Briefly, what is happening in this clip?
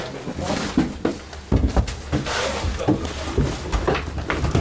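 An airsoft player moving through a dark wooden building, making scattered footsteps, knocks and gear rustle.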